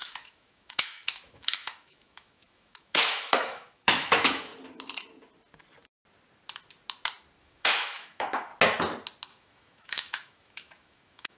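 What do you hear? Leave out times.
GM2 1911-style cap-firing model gun being worked and fired: several sharp cap shots with a short ring, between lighter metallic clicks of the slide and hammer.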